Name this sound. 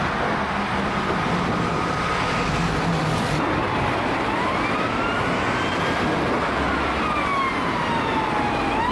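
siren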